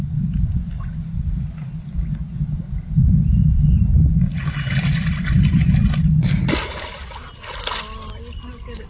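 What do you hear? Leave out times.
A husky-type dog wading in a shallow lake, water sloshing and trickling around its legs.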